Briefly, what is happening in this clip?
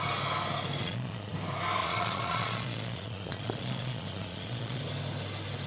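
Large bandsaw running with a steady low hum, its blade cutting into a thick round log slice in stretches of louder hissing.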